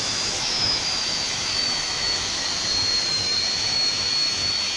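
FEIN GHB 15-50 handheld belt grinder running under load, its abrasive belt grinding down a steel weld seam and throwing sparks. A steady, loud grinding rush with a high whine that dips slightly about half a second in and then holds. The sound cuts out for an instant near the end.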